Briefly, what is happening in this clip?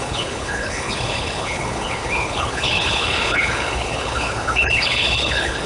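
Waterfowl calling.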